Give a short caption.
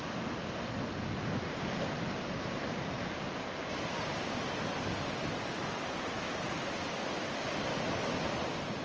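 Ocean surf breaking and washing up a sandy beach, swelling louder as each wave comes in, with wind buffeting the microphone.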